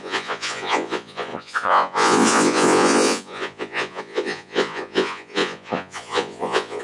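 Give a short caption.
Close-miked eating.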